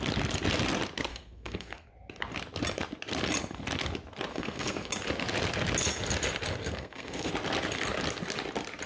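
Clear plastic bags of hardware crinkling and rustling as they are handled, with small clicks. The crinkling stops briefly about two seconds in.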